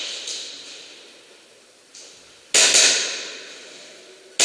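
Airsoft gunfire in a large, echoing hall: single sharp bangs, one right at the start, two in quick succession about three seconds in, and one more near the end, each ringing on in the room's reverberation.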